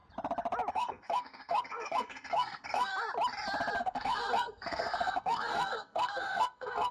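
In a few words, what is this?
waterbird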